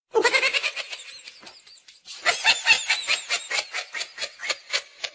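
A rapid run of short, high, pitched vocal calls, about six a second, in two stretches with a brief lull about one and a half seconds in. It follows a dance track that cuts off abruptly at the very start.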